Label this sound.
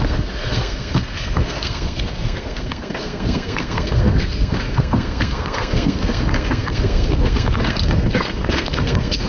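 mountain bike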